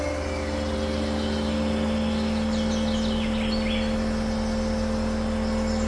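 Fantasy ambience track: a low rumbling bed under several held, steady drone tones, with bird chirps on top, including a falling run of chirps near the end.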